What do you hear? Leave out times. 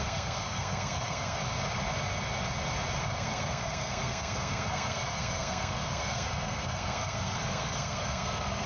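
Avro Vulcan's Olympus turbojet engines running steadily on a stationary ground run: a loud, unchanging rush of jet noise with steady high-pitched whines over it.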